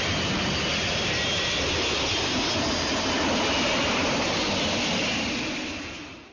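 Jet plane flying past: steady jet engine noise with a faint high whine, fading out near the end and cutting off.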